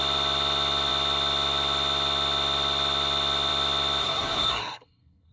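DeWalt 20V cordless tyre inflator's compressor running steadily with a high whine, then winding down in pitch and stopping near the end as the tyre reaches the 36 PSI set on its display.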